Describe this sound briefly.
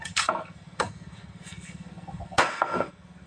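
Wood being chopped by hand with a long blade.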